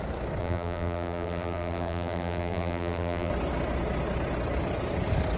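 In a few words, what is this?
truck engine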